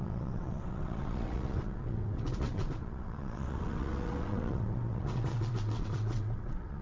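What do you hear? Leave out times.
BMW F90 M5's twin-turbo V8 under way, revving up several times. Between the revs come bursts of rapid crackling pops from the exhaust of its pop-and-bang tune.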